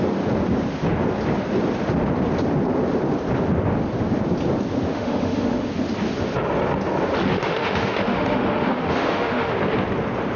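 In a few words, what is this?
thunder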